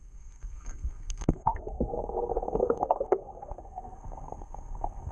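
Water gurgling and sloshing against the side of a kayak as a largemouth bass is let go into the lake, with scattered sharp knocks and clicks. The gurgling is strongest about two to three and a half seconds in, then dies down to a faint steady rush.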